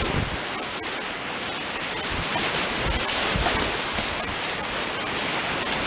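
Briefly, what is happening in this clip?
Whitewater rapids rushing loudly around a kayak, with irregular low rumbles of wind buffeting the microphone.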